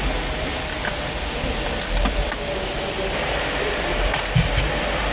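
Plastic clicks and snaps from a car's dashboard radio trim bezel and air vent being handled and unclipped: a few clicks about one and a half seconds in and a short cluster near the end, over a steady hiss.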